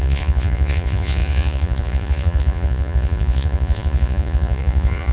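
An engine running steadily with a regular low throb, about ten beats a second, with faint clicks and scrapes over it.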